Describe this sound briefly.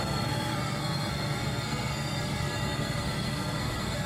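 Mitsui MSG-200 6x12 surface grinder running with its grinding wheel spinning.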